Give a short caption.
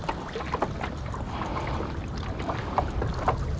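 Wind noise on the microphone with water lapping and small splashes and drips around a landing net held in the water beside a kayak.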